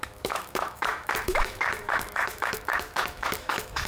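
A few people clapping by hand, a quick, uneven run of claps.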